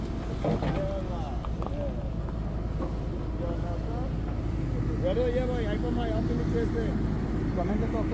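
Vehicle engines running steadily, a backhoe loader and a car moving slowly close by, under indistinct voices of people talking. There is a single sharp knock about half a second in.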